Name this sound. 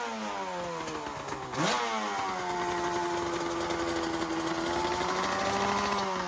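motorcycle engine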